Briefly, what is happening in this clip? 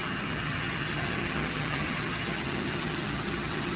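Outdoor ambience.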